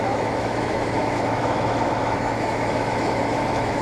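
Bizon Z040 combine harvester running steadily while cutting grain, heard from the operator's platform: a loud, even mix of diesel engine and threshing machinery with a constant low hum.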